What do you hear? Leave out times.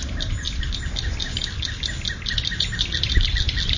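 Birds calling outdoors in long, rapid, even trills.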